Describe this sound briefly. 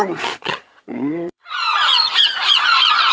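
Animal calls in sequence.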